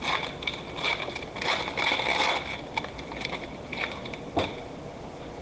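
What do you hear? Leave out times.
Foil wrapper of a Panini Mosaic football card pack crinkling and tearing as it is opened and the cards pulled out.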